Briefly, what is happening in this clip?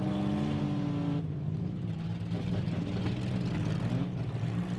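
Several demolition derby cars' engines running at once and revving up and down, their pitch rising and falling over a steady low drone.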